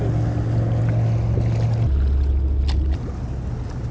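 Steady low drone of a motorboat engine. About two seconds in it drops to a deeper hum, which stops about a second later, leaving a soft noisy wash.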